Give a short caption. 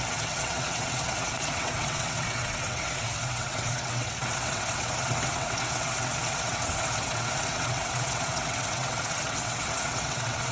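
Mutton pieces frying in oil and masala in a pot.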